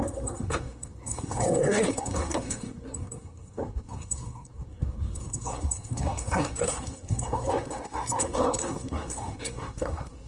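Dogs vocalizing during rough play-wrestling, with growls and whines and a loud outburst about one and a half seconds in.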